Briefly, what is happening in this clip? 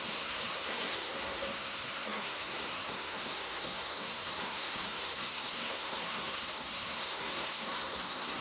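Water jetting from a garden hose onto a motorcycle and wet concrete, a steady hiss of spray.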